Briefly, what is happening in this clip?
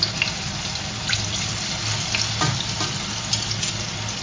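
Kabocha pumpkin slices sizzling and crackling in shallow oil in a pan while metal tongs turn them.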